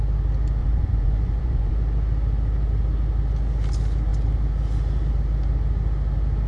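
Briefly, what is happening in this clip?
A car cabin's steady low road and engine rumble while driving on snowy roads.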